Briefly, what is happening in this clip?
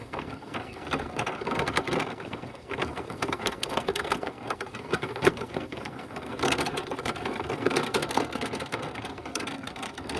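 Steady dense rattling and clatter of a bike being ridden, with many small knocks and no pauses.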